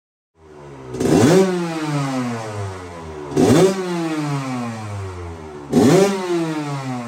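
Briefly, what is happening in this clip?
Restored 1982 Suzuki RM125's single-cylinder two-stroke engine being blipped.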